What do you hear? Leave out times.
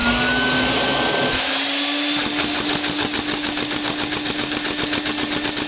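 LEGO vacuum engine with caged roller bearings running fast on suction, making a rapid, even clatter.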